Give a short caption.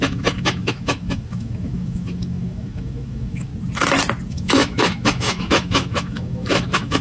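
Close-up chewing of crunchy food: a cracker chip and raw vegetables dipped in hummus, in runs of sharp crunches with short pauses between bites.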